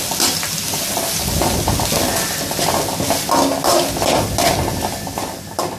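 Chopped onions sizzling in oil in an aluminium kadai as they are sautéed, with the scrape and clink of a perforated steel spatula against the pan as it stirs, several clinks in quick succession around three and a half seconds in.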